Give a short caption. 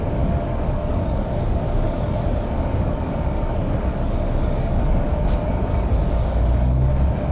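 Steady road traffic going by on a busy street.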